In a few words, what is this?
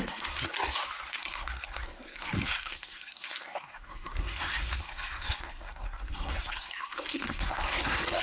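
canoe paddle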